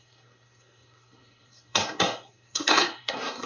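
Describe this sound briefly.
Wooden spatula scraping and knocking against a frying pan as paneer cubes are turned in it: a quiet start.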